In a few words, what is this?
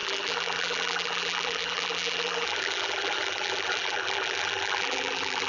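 jigsaw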